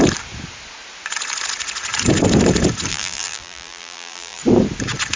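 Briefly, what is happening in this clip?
A wooden hammer handle clamped in a vise being shaved and shaped by hand: repeated scraping, rasping strokes across the wood, with a few louder, heavier strokes among them.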